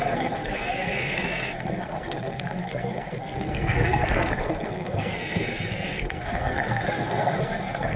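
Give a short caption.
Scuba diver breathing through a regulator underwater.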